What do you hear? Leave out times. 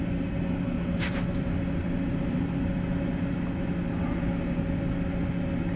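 A steady hum made of a few fixed tones.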